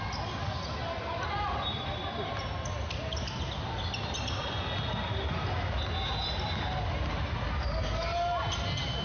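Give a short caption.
A basketball being dribbled on a hardwood court with sneakers squeaking in short high chirps, over the steady chatter of spectators' voices.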